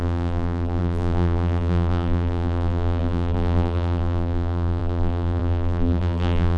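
Steady wind rushing over the microphone with the low rumble of a whale-watching boat underneath.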